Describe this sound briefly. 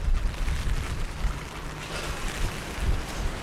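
Wind buffeting the microphone and rain on an umbrella.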